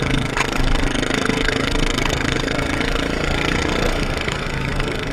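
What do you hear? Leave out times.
ATV engine under way, revving up and easing off as the rider accelerates and shifts, its pitch climbing and dropping several times.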